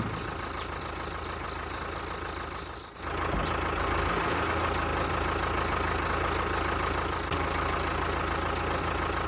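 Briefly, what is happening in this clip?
Tractor engine running steadily, the sound dipping briefly a few times.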